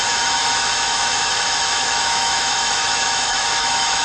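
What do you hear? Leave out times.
Handheld hair dryer running steadily, blowing warm air into a phone's USB-C charging port to dry out moisture, a constant rush of air with a steady whine.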